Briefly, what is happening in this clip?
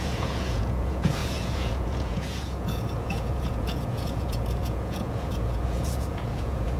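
Hands working powdered gym chalk and small reformed chalk blocks: soft brushing with scattered crisp crackles and taps.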